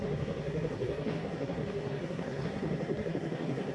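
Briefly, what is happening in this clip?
Air compressor running steadily for spray painting, a fast, evenly pulsing hum, with a couple of short knocks.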